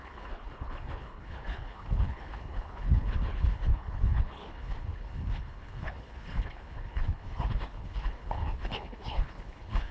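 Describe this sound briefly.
Footsteps of a person walking briskly over grass and leaf litter: a run of uneven, dull low thuds.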